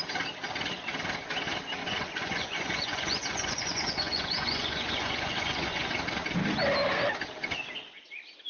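Tractor engine running steadily, with birds chirping over it; the engine sound stops shortly before the end.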